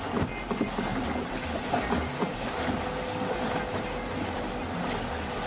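Water rushing and splashing along the hull of an Argie 15 plywood sailing dinghy moving fast in a fresh breeze, with wind buffeting the microphone.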